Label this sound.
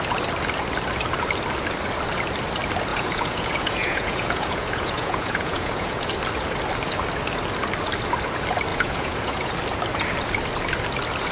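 stream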